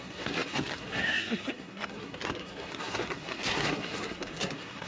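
Tent fabric flapping and crackling in gusty wind: a dense, irregular run of sharp snaps and rustles over a steady rush of wind.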